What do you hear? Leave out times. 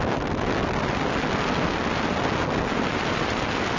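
Steady rushing noise of wind buffeting the camera microphone.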